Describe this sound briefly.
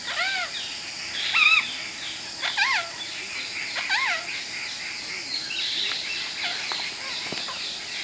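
Birds calling.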